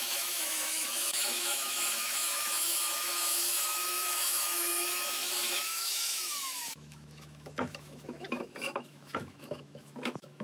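Angle grinder with a sanding disc sanding a wooden panel: a steady motor whine with the hiss of the abrasive on wood. About six seconds in it is switched off and its pitch falls as it spins down, then cuts off; after that come a series of sharp wooden knocks and clunks as the panel is handled on the bench.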